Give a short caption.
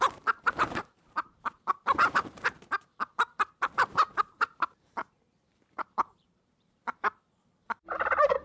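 Fowl calling in turn. First comes a fast run of clucks.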